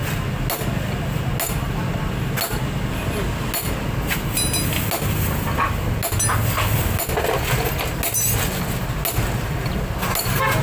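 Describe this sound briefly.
Metal rod knocking and scraping inside a motorcycle's exhaust port, working loose a broken exhaust elbow stuck in the cylinder head.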